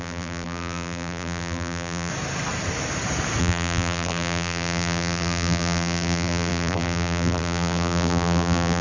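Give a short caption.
Road vehicles going by.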